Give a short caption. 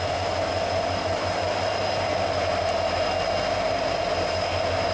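Norfolk Southern diesel freight locomotives passing close by.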